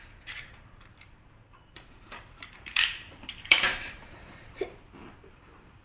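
A plastic box cutter handled on a hard tabletop next to a cardboard box: a few separate clattering knocks and scrapes, the loudest about three and a half seconds in.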